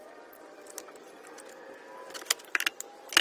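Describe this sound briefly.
Scattered light metallic clicks and clinks of hand tools and parts being handled in a car's engine bay.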